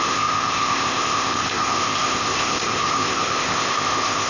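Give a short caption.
Water boiling over a burning gas flame.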